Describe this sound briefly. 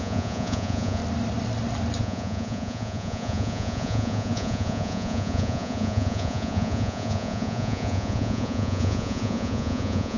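Eel fillets sizzling on a wire grill over charcoal, with scattered small pops and crackles of fat, over a steady low hum.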